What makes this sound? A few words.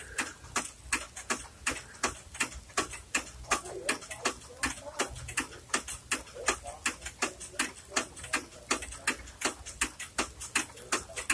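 wall clock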